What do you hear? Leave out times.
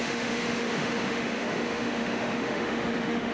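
Thunderbird limited-express electric train humming steadily at the station: a noisy drone carrying two steady low tones.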